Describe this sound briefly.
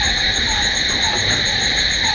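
Dense chorus of crickets trilling steadily.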